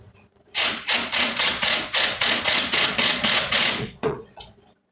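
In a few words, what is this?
cordless drill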